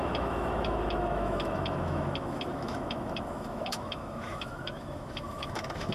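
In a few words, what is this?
turn signal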